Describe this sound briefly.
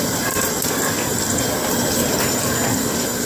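Vegetables frying in hot oil in a pan: a steady sizzle.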